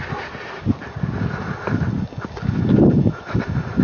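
A man and a leashed dog walking on a paved road: soft, irregular footstep taps and scuffs, with a brief louder sound about three seconds in.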